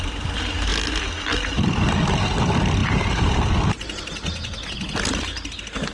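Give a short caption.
2018 Specialized Chisel mountain bike ridden, heard from a handlebar-mounted camera.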